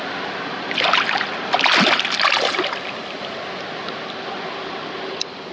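Splashing in shallow river water for about two seconds as a barbel is released from a landing net, over steady flowing water.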